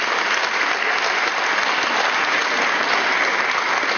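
A packed audience applauding steadily.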